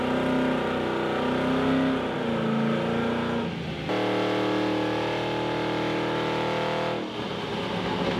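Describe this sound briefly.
Pickup truck's engine running under load on a chassis dynamometer, revving up and down.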